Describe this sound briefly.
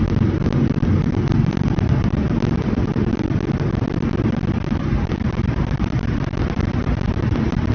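Motorcycle running steadily while it is ridden through a road tunnel. It is a loud, even low rumble mixed with wind on the microphone.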